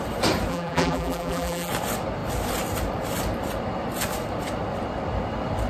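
Artificial flower stems and petals being handled, a quiet rustling as a wired poppy stem is pushed into a hand-held bouquet, with two sharp clicks about half a second and half a second in.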